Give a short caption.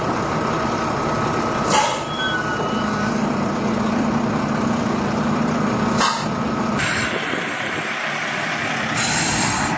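A heavy vehicle's engine running steadily, with hissing air and a held whine over it; the sound changes abruptly several times as the shots change.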